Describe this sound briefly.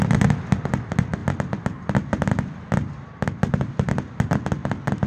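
Aerial fireworks shells bursting.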